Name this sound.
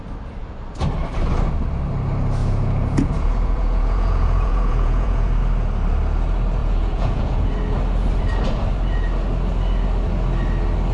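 truck engine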